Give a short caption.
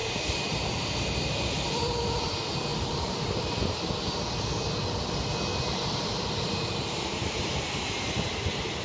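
Jet aircraft engines running: a steady rush of noise with a high whine on top.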